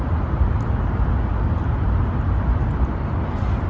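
Steady low rumble with an even hiss over it: outdoor city background noise, with no single event standing out.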